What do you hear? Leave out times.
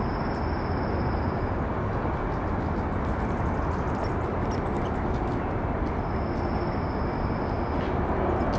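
Steady outdoor background noise.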